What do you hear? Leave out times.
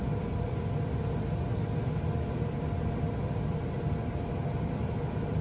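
Steady engine drone: a constant low rumble with a few fixed higher tones running over it, unchanging throughout.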